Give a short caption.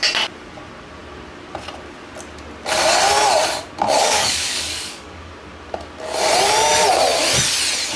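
Power drills working plywood: a corded electric drill boring holes in several short bursts, its motor pitch rising and falling with the trigger.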